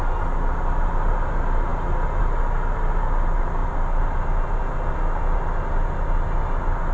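Light aircraft's piston engine and propeller droning steadily in flight, heard from inside the cockpit.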